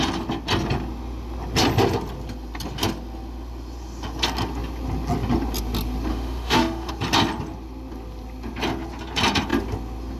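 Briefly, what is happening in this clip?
Caterpillar 312BL hydraulic excavator working: its diesel engine runs steadily underneath, with irregular sharp knocks, clanks and scrapes as it works rock and soil.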